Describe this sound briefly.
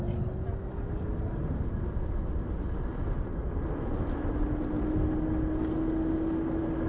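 Ninebot Max G30P electric kick scooter riding along a park path: steady rumble of wind and tyres on the mic.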